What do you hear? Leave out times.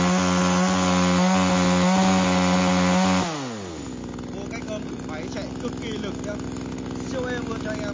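Echo 3901 two-stroke chainsaw test-run: it revs up from idle to full throttle and holds it steady.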